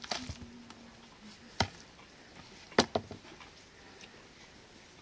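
A few scattered, faint knocks: three short sharp ones about a second apart, then nothing.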